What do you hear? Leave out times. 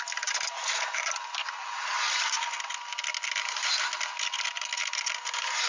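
Hand tools and metal door parts clicking and rattling as a pickup truck's door lock parts and door panel are reassembled: a long run of quick clicks, with a steady high tone under them.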